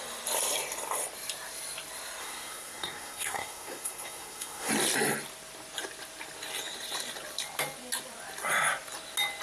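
Noodle soup being slurped, loudest about five seconds in, with a few shorter slurps around it. Scattered light clinks of forks and spoons against glass bowls, a few of them ringing briefly near the end.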